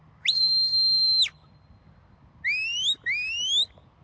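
Handler's whistle commands to a working sheepdog: one long, steady, high whistle held for about a second, then two quick rising whistles close together near the end.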